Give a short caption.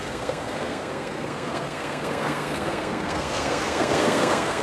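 Rushing water and spray from a center-console boat's hull running through choppy waves, with wind buffeting the microphone and the low hum of its twin 200 hp outboard motors underneath.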